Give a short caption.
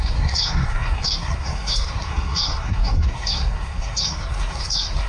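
Wind gusting on the microphone as a low rumble.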